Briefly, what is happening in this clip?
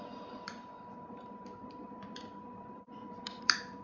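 Side-cutting pliers snipping small green plastic Silensor-sl connector parts off their sprue frame: sharp snaps.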